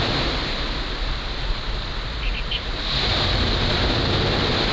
科蹄澳, Nangan Township - Sound of the waves
Birdsong, Sound of the waves